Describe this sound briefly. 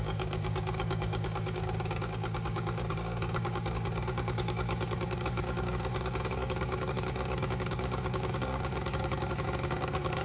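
Brand-new Hangkai 12 hp two-stroke outboard motor (a Tohatsu copy) running on its stand.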